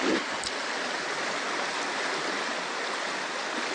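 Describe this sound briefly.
Mountain stream rushing steadily.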